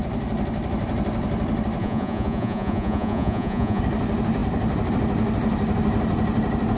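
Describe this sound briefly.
BOMAG single-drum vibratory roller compactor running steadily while compacting earth fill, its diesel engine and drum giving a continuous mechanical din.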